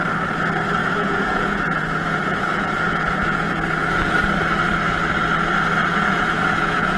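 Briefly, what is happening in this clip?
Personal watercraft engine running steadily at constant revs, driving its jet pump to force water up the hose to a hovering water-jet board.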